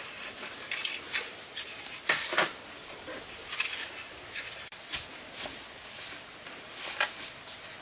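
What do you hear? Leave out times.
Insects trilling.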